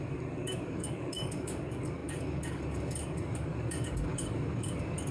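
Light clicks and scrapes of a steel spoon against a china bowl as soft stuffing is scooped out and pressed into place, over a low steady hum.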